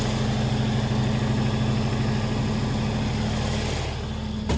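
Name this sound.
air compressor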